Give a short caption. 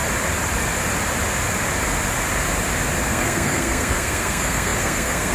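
Steady rush of water falling into the National September 11 Memorial's reflecting pools, an unbroken, even roar with no change over its length.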